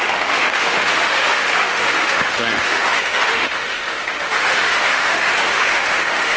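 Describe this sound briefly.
Large audience applauding steadily.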